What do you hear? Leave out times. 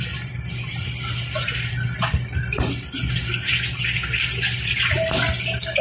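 Water at a boil in a stainless steel pot with spaghetti cooking in it: a bubbling hiss broken by many irregular pops and clicks, over a steady low hum.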